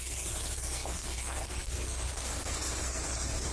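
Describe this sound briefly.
Steady hissing background noise.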